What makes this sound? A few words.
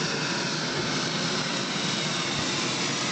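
steam locomotive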